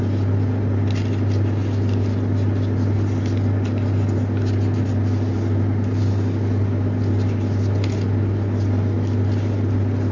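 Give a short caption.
Paper being folded and creased by hand: faint scattered crinkles and clicks from the sheet, over a steady low hum.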